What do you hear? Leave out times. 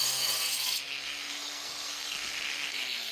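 Makita 18-volt cordless angle grinder with a diamond blade cutting through a brick, a harsh grinding hiss over the motor's whine.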